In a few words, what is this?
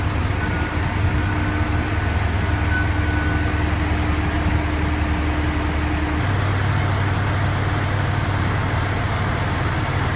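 diesel train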